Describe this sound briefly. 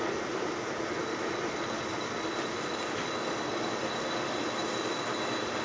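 Drill press running steadily with a faint high whine, its 1/4-inch bit cutting a pilot hole through a steel plate.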